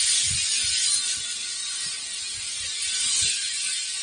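Compressed air hissing from a compressor hose into a tubeless car tyre through the valve stem with the valve core removed, inflating the tyre to seat its beads on the rim. Irregular low knocks sound under the steady hiss.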